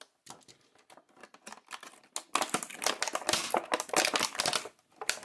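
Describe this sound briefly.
Stiff clear plastic clamshell packaging crackling and clicking in rapid, irregular runs as it is handled and opened around a machete.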